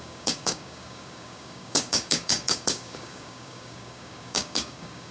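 Ten short, sharp clicks: a pair about half a second in, a quick run of six around two to three seconds in, and another pair near the end.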